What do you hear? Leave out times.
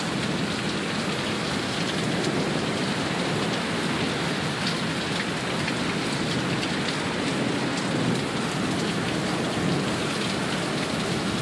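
Torrential downpour: heavy rain pouring steadily.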